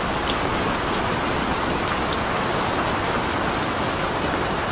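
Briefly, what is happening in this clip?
Steady rain falling: an even hiss with many scattered, sharper drop ticks.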